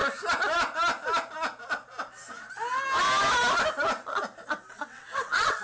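Loud human laughter in repeated snickering bursts, with a long, high, sliding laugh about two and a half seconds in.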